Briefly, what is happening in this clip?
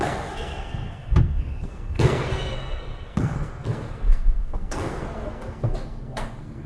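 Squash being played.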